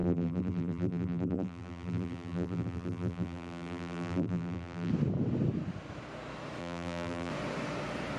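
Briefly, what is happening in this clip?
Wind buffeting a handheld camera's microphone outdoors, gusting unevenly for the first two-thirds and steadier after a cut.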